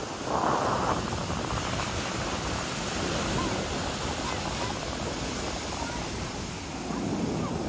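Ocean surf breaking and washing up on a sandy shore, with wind buffeting the microphone; a louder rush of surf comes about a second in.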